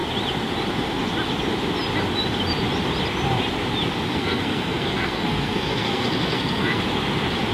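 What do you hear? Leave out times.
Steady outdoor rushing noise of wind and water by a river pool, with faint, short, high bird chirps and trills now and then.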